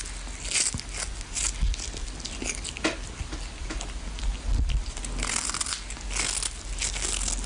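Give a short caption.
Cat chewing and crunching on a small fish held in its paws, loud crunches coming in clusters with pauses between.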